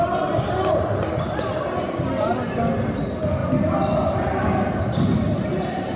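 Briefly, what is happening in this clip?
A basketball bouncing on a gym's hardwood floor as it is dribbled, under steady chatter from the spectators, with the reverberation of a large gymnasium.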